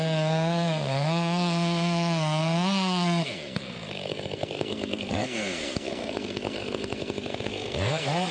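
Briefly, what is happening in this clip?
Stihl two-stroke chainsaw with an aftermarket free-flow muffler cutting through a log at full throttle, its pitch sagging and wavering under load.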